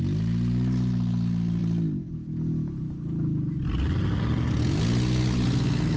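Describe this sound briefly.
A truck engine revving hard under acceleration.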